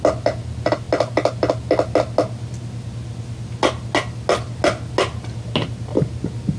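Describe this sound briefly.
Sharp plastic clicks and taps as a squeeze bottle of white school glue is handled upside down over a clear plastic cup to empty out leftover glue. A quick run of about a dozen clicks comes first.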